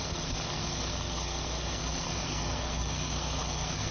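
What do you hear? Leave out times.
A motor engine idling: a steady low hum that keeps an even level throughout.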